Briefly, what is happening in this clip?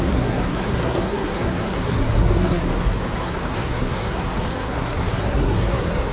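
Steady rain falling.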